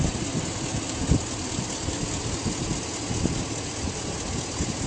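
2006 Chevrolet Silverado 2500's 6.0-litre Vortec V8 idling steadily, heard close up under the open hood, running smooth.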